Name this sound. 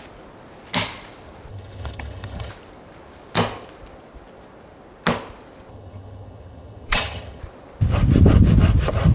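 wood sawing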